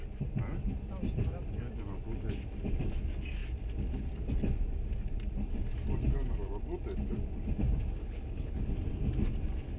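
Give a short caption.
Steady low rumble of a moving train heard from inside the carriage, with scattered light clicks and knocks.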